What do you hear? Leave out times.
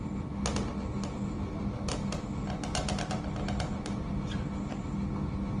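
Calligraphy pen nib scratching faintly on paper as it draws a long stroke, with scattered irregular ticks, over a low steady hum.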